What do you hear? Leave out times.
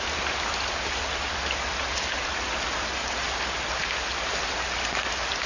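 Steady, even hiss of water in a wet forest.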